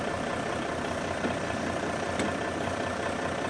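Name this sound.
truck engine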